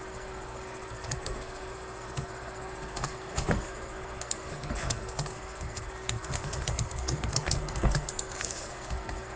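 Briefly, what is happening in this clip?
Typing on a computer keyboard.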